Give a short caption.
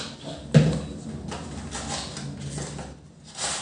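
Kitchen handling sounds: two sharp knocks of containers set down on a countertop.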